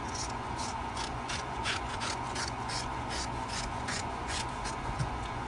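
Scissors cutting through fabric in a run of about a dozen quick snips, roughly three a second, followed near the end by a single soft thump.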